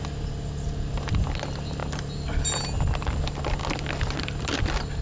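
A plastic parts bag rustling and small metal fittings clicking and clinking as a kit is unpacked by hand, with several sharp clicks, the loudest about four seconds in, over a steady low hum.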